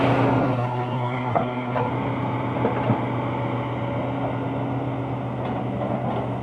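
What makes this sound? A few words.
excavator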